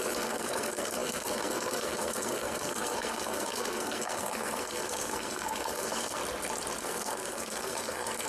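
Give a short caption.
Keurig K55 single-serve coffee maker dispensing a steady stream of hot water, with no pod, into a ceramic mug: water pouring and splashing as the mug fills.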